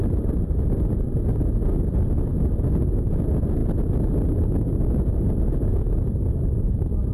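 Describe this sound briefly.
Heavy wind buffeting on the microphone of a camera riding along on an electric bike, a loud, steady low rumble.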